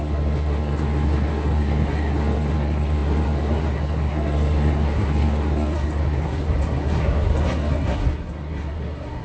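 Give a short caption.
Heavy-haulage truck's diesel engine giving a steady, deep rumble as it pulls an oversize load slowly along the road.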